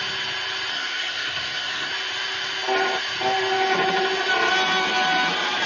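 Small high-speed rotary tool with a fine drill bit whining as it drills out Bondo-filled holes through fresh car paint, its tone shifting about two and a half seconds in.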